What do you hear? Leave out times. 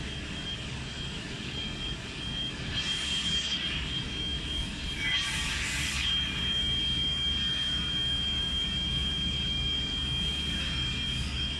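HiCAS HC3300 CNC beam saw running.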